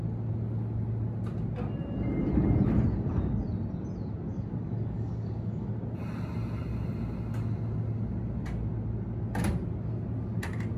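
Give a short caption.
Sotetsu 8000-series electric train standing at a platform, its equipment giving a steady low hum.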